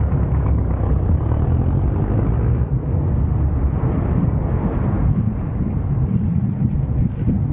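Steady wind rumble and road noise on an action camera riding along on a road bicycle, a deep, even din with no distinct events.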